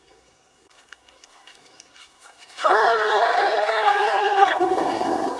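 Young Asian elephant calling loudly for about three seconds. The call starts abruptly about three seconds in, then falls lower in pitch and fades near the end. It is a distress call from a wounded calf being held by a rope on its leg.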